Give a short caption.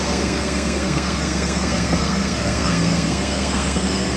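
Steady low mechanical hum of idling machinery, running unchanged throughout.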